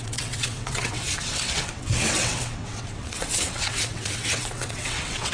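Paper cards and journal pages being handled and shifted on a tabletop: a run of small papery clicks and rustles, with a soft thump and a longer rustling swish just over one and a half seconds in. A faint steady low hum sits underneath.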